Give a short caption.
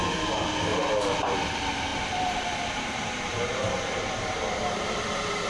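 Seibu 30000 series later-batch electric train with a Hitachi two-level IGBT VVVF inverter, heard from inside a motor car as it slows into a station: inverter and traction-motor whines fall in pitch over the running noise.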